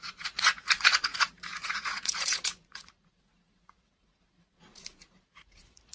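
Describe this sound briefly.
A small cardboard box being opened by hand.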